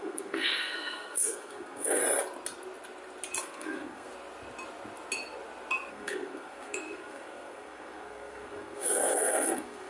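Instant curry noodles being slurped and eaten, in several short loud slurps with sharp clicks of chopsticks and a spoon against bowls in between. Near the end comes the longest, loudest slurp as broth is drunk from a tipped-up bowl.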